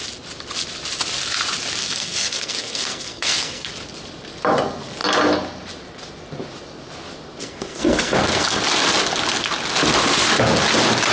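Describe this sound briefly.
Plastic packaging crinkling and rustling with scattered small clicks as a new side marker light is unwrapped.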